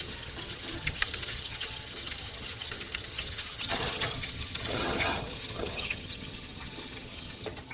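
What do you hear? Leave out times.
A thick bone-in ribeye sizzling and crackling steadily in butter in a cast iron skillet as it is basted with a spoon.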